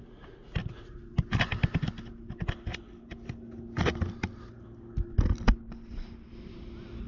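Irregular metallic clicks and knocks from a long socket-wrench handle being worked on a draw-bolt puller, pulling a frozen wheel bearing into the heated rear hub knuckle of a Holden VY ute. There are several quick clusters of clicks, over a faint steady hum.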